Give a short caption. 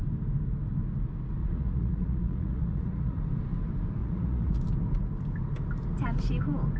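Steady road and tyre rumble heard inside the cabin of a Hyundai Kona Hybrid cruising on an expressway, a low, even drone with little change.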